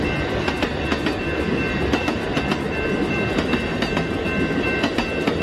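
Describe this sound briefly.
Amtrak passenger train of bilevel coaches rolling past over a grade crossing, its wheels clicking irregularly over the rail joints. A few steady high ringing tones sound over the rumble throughout.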